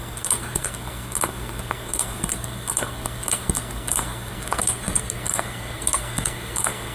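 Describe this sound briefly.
Computer keyboard keystrokes, faint and sparse.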